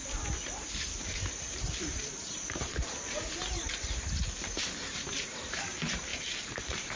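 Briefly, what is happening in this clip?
Steady high-pitched drone of insects, with scattered clicks and footsteps of someone walking.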